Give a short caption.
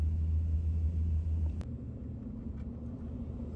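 Road and engine rumble inside a moving car.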